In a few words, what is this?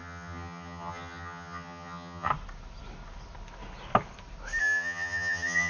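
whistling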